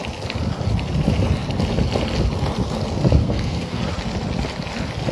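Wind buffeting the microphone of a phone riding on a moving bicycle: a steady noisy rush, heaviest in the low rumble.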